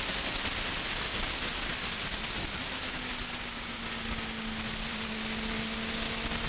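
Car driving at speed on a race circuit: a steady engine note under heavy wind and road noise.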